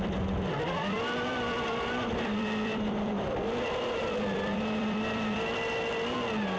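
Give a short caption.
Engine of a Ford Fiesta rallycross car, very loud inside the cabin.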